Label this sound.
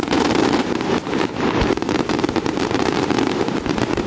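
fireworks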